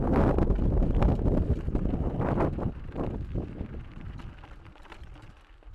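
Wind buffeting the microphone of a camera on a mountain bike riding a rough dirt trail, with rattles and knocks from the bike over the bumps. It eases off past the middle and picks up again near the end.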